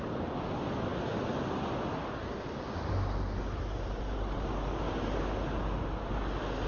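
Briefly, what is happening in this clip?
Caribbean surf breaking and washing up the beach in a steady rush.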